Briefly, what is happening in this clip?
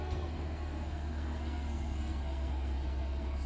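Engine of an on-track rail-handling machine running steadily, a low rumble, with a few faint short ticks over it.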